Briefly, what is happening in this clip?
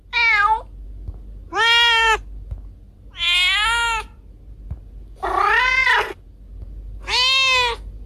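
A cat meowing over and over, the calling meows a mother cat uses to summon her kittens.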